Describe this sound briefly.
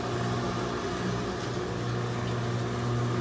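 Steady low hum of a running motor or appliance, holding one fixed pitch without change.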